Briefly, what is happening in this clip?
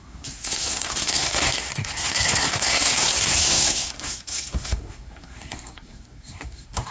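Parcel packaging being torn open, with plastic wrapping crinkling: two longer stretches of tearing and rustling, with scattered clicks and taps between them.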